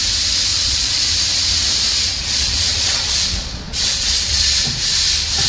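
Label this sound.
air hiss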